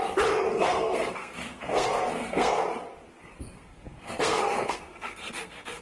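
Labrador barking repeatedly, a run of loud separate barks with a short lull around the middle. The dog is barking at its own reflection in a mirror, taking it for another dog.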